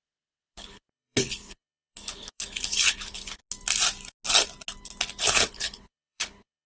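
The shiny foil wrapper of a trading-card pack being torn open and crinkled by gloved hands, heard as a run of faint tearing and crinkling bursts. It starts about half a second in and stops about a second before the end.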